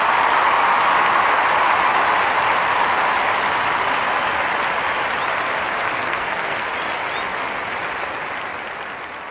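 Crowd applause, a dense steady clapping that slowly dies away in the second half.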